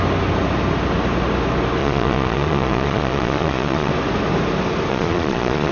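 Kenworth semi truck cruising on the highway, heard from inside the cab: a steady low engine drone under even road noise.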